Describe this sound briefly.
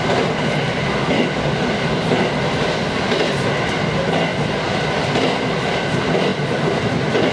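Aoimori Railway 701 series electric multiple unit running at speed, heard from inside the rear cab: a steady noise of wheels on rails with occasional clicks.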